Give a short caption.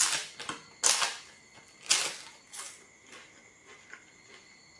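Thin, crisp flatbread crunching as it is bitten and chewed.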